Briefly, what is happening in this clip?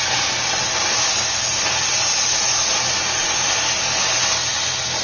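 Oxy-fuel cutting torch cutting through steel: a softer hiss of the preheat flame.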